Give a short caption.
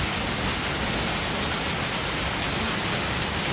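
Heavy rain mixed with hailstones falling on paving and plants, a dense steady hiss.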